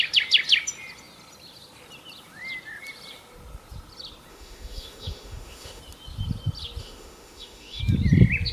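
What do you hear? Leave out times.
Several songbirds singing and calling, with repeated chirps and fast trills, over a faint steady outdoor background.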